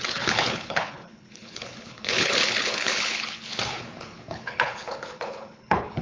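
A bag rustling and crinkling in bursts as it is opened and meat cubes are tipped out of it, with a sharp knock about six seconds in.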